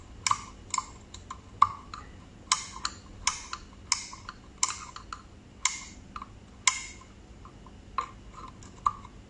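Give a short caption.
DIP switches on a DMX512 decoder being flicked with a small screwdriver tip.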